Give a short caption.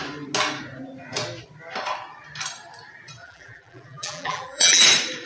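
Metal tool clinking against the exhaust pipe's two 10 mm flange nuts on a Honda CD-70 as they are tightened by hand: a string of separate sharp clinks.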